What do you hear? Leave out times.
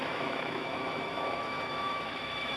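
Helicopter flying overhead: a steady drone of rotor and engine that holds at an even level throughout.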